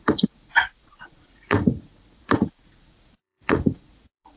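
Computer mouse clicking: about five quiet, sharp clicks, some in quick pairs, spread over a few seconds.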